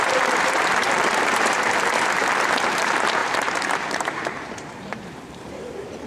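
Large audience applauding, the applause dying away between about three and a half and four and a half seconds in, leaving a few scattered claps.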